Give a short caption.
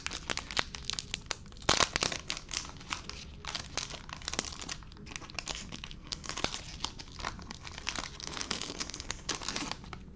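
Foil wrapper of a Topps Chrome trading-card pack being torn open and crinkled by hand.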